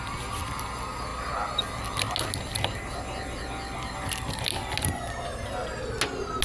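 Craftsman hand rivet gun setting blind rivets in an aircraft's windshield spray bar: sharp metal clicks, some in quick pairs, as the handles are squeezed, and the loudest snap near the end.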